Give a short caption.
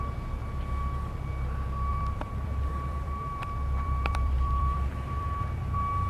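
Outdoor ambience.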